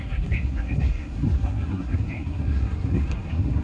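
Passenger train running, heard from inside the carriage: a heavy low rumble with a few short knocks.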